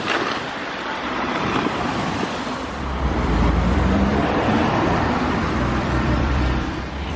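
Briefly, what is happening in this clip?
Street traffic noise with wind rumbling on the microphone.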